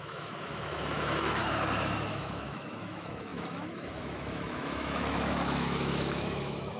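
Two small motorcycles pass close by one after the other, the first about one and a half seconds in and the second about five and a half seconds in. Each engine's sound rises and then fades as it goes past.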